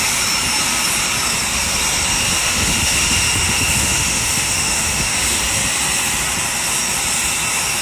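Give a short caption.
Steady jet noise from parked jet aircraft on the apron.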